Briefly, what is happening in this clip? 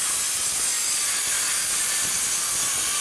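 Skilsaw corded circular saw starting with a rising whine.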